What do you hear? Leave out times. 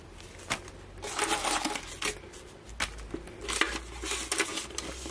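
A hand rummaging in a cardboard savings tin: polymer banknotes rustling and loose coins clinking against one another, in an uneven run of rustles and sharp clicks.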